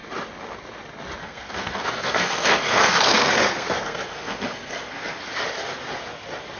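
A natural-track luge sled sliding down the ice, its steel runners scraping and rattling, growing louder to a peak about two to three seconds in and then fading.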